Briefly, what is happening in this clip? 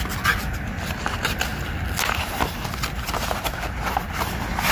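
Paper envelope being handled and opened by hand, its string tie unwound from the button closure: soft paper rustling with scattered sharp crinkles and clicks.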